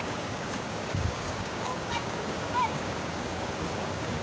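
Steady rushing of muddy floodwater running across a street, mixed with falling rain.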